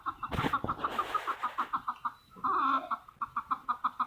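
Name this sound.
chicken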